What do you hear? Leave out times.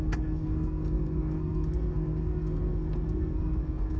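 Cabin sound of an Airbus A321 slowing after touchdown: a steady engine hum over a deep rumble from the wheels on the runway, heard from a window seat over the wing.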